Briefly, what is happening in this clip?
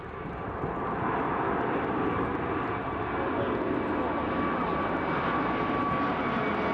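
Airbus A380-861's four Engine Alliance GP7200 turbofans at take-off thrust as the airliner climbs out and passes overhead.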